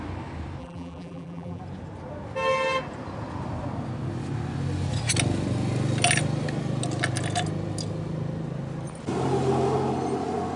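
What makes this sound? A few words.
road traffic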